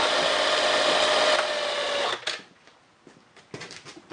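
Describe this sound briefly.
Vertical milling machine running.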